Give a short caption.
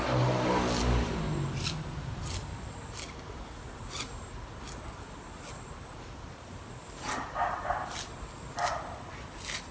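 Sharp snaps and clicks recur throughout as leafy branches are stripped.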